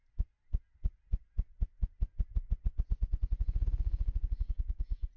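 Male ruffed grouse drumming: deep thumps from its beating wings, slow at first and speeding up into a rapid whir, which stops near the end. It is the male's courtship display to attract females, the sound made by air rushing beneath the wings.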